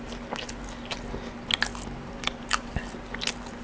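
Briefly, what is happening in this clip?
A person chewing food right up against the microphone: wet mouth clicks and crunches come irregularly throughout.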